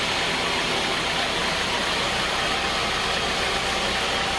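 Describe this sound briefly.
Sawmill band saw ripping lengthwise through a hardwood log on a rail-mounted carriage: a steady, unbroken cutting noise over the machine's running drive.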